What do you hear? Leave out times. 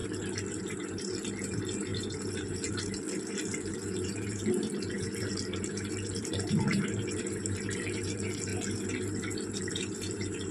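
Chicken curry simmering in an iron kadai on a gas stove: a steady, watery bubbling hiss with scattered small pops.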